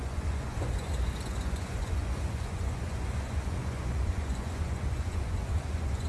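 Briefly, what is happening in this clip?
Steady low rumble and rushing noise at the stern of a moving ship: engine and propeller wash churning up the wake, with wind buffeting the microphone.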